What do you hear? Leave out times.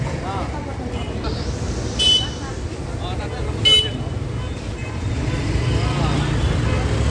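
Street traffic rumbling with vehicle horns tooting.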